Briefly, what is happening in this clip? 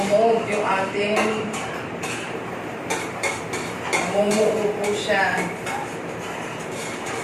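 A metal utensil clinking and scraping against a small metal saucepan as a sauce is stirred, in irregular quick ticks.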